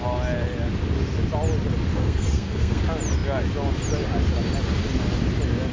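Covered hopper cars of a freight train rolling past close by, a steady, loud low rumble of wheels on rail.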